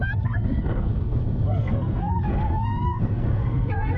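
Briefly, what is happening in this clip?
Riders yelling and cheering on the Slinky Dog Dash roller coaster as it launches and runs, over the steady rumble of the coaster train and wind on the microphone.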